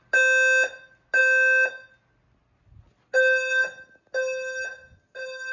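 Temporal-three fire alarm evacuation tone from the speakers of a Notifier NFS2-3030 voice evacuation system. A steady tone sounds in half-second pulses: two pulses, a pause of about a second and a half, then three more pulses.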